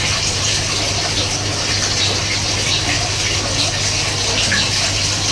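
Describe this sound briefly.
Steady rushing, water-like background noise with a low steady hum underneath.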